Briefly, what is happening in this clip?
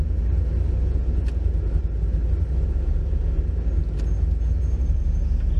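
1963 Chrysler New Yorker's V8 engine idling, a steady low rumble heard from inside the cabin.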